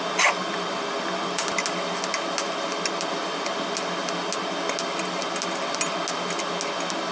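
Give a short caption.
Metalworking tool sounds. Light clicks and taps come first as sheet metal is handled.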